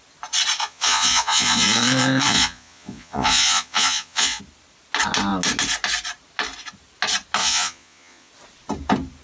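Chalk writing on a small chalkboard: a run of short scratchy strokes that starts about half a second in and stops near the end.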